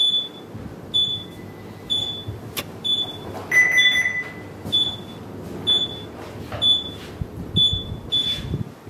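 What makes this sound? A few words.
bridge alarm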